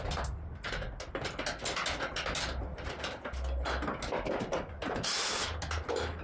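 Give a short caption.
Tool work on a car being dismantled: a steady run of clicks, ratchet clatter and metal-on-metal knocks from hand tools in the engine bay.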